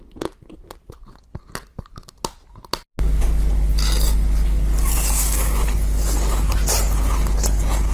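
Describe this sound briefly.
Close-up eating sounds: a person biting into food with crisp crunches and chewing.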